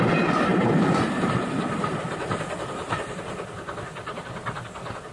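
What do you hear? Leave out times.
Steam train with a small A1X 'Terrier' tank engine passing close by.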